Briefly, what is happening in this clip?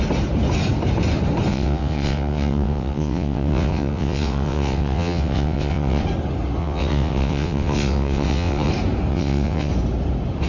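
Train rolling past with its wheels clicking over the rail joints, loud and steady.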